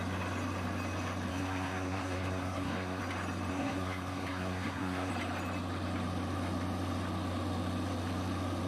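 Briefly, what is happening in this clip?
A heavy engine running steadily with a strong low hum.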